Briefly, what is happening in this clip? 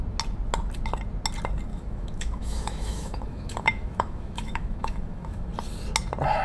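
Eating utensils clicking and tapping against plates and bowls many times over, with some chewing in between.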